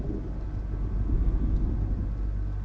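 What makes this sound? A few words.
rumble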